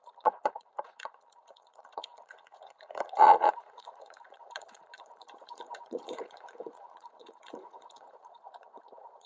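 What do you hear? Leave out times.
Underwater sound picked up by a camera on a rocky reef: water moving and scattered clicks and knocks over a faint steady hum.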